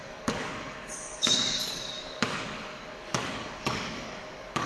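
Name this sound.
basketball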